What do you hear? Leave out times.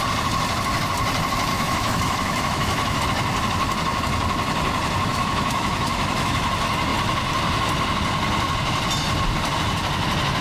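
A 7½-inch gauge miniature train rolling past on its track, with a continuous clattering rumble from the wheels and cars. A steady high ringing tone runs over it.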